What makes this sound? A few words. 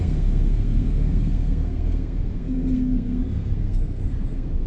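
bus engine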